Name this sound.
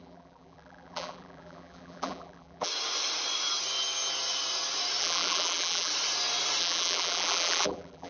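metalworking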